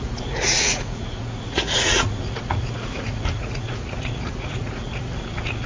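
A person chewing a big mouthful of griddle-fried dak-galbi with rice, with faint wet mouth clicks. Two short breathy hisses come about a second apart near the start.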